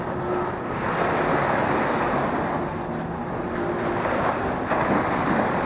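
Small waves washing up on a sandy beach, surging several times, with wind buffeting the action camera's microphone. A short low bump near the end.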